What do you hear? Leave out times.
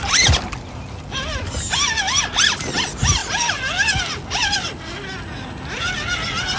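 Redcat Everest 10 RC rock crawler's electric motor and gears whining, the pitch swinging up and down in short swells as the throttle is worked, while it crawls through mud.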